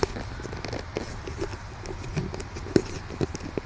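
Irregular light clicks and knocks of handling noise as the camera is moved and settled in place.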